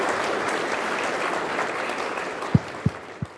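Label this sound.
applause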